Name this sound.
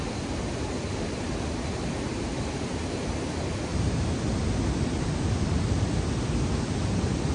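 rushing water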